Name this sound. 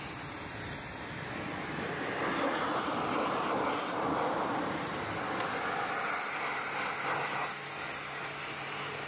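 pressure washer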